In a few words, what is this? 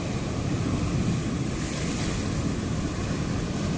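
ocean waves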